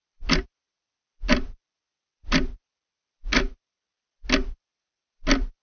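Clock ticking, one short tick each second, six ticks in a row with silence between them.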